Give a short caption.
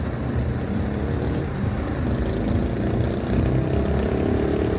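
Heavy tropical downpour drumming steadily on a car during a thunderstorm, with a deep rumble underneath.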